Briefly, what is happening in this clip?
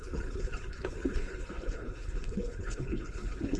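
Muffled underwater sound from a camera in its waterproof housing: a steady low rumble of moving water with irregular bursts of bubbling and gurgling.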